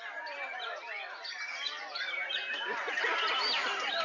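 Many white-rumped shamas (murai batu) singing at once: a dense, unbroken tangle of fast, overlapping whistles and chirps.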